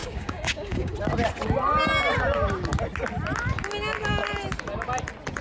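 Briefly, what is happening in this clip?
Tennis ball struck by rackets and players' footsteps on a hard court during a doubles rally, a string of sharp pops.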